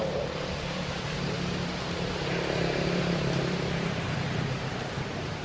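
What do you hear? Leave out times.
Steady outdoor background hiss with faint, indistinct voices in the distance.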